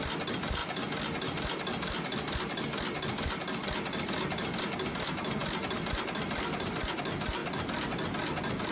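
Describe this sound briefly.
JL-Z200 automatic non-woven folding and cutting machine running: a steady, fast, even mechanical clatter.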